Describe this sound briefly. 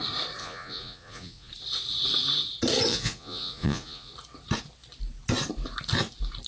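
Close-up chewing and mouth sounds of someone eating rice, with breath through the nose. Scattered sharp clicks, in clusters, come from a metal fork against a stainless steel bowl.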